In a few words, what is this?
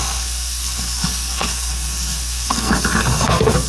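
knife chopping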